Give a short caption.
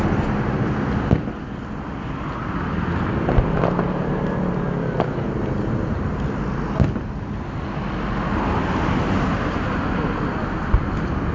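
Aerial fireworks shells bursting.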